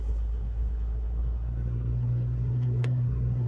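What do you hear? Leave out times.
A car driving on a snowy, slushy road, heard from inside the cabin: a steady low rumble of the snow tyres and road, with an engine hum that comes and goes in stretches as the throttle changes.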